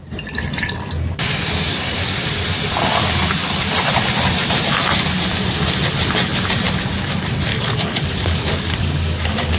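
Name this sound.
pouring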